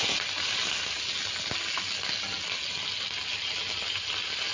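Fresh curry leaves sizzling in hot oil with mustard seeds and dried red chillies: a tadka (tempering). The hiss is loudest at the start as the leaves hit the oil, then settles into a steady sizzle with a few sharp pops.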